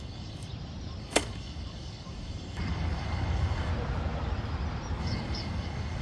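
A single sharp click from the aluminium folding camp table's frame as it is set up, about a second in, over steady outdoor background noise that grows louder about halfway through.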